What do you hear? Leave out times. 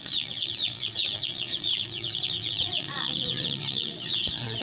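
A brood of chicken chicks peeping continuously.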